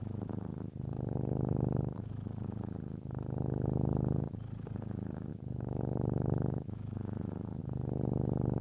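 Domestic cat purring steadily and close up, the purr growing louder and softer in turn with each breath, about once a second.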